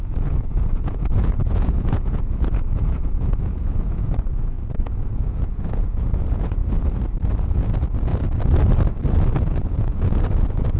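Loud wind rushing and buffeting over the microphone of a motorcycle at highway speed, with the bike's engine and road noise mixed in beneath it.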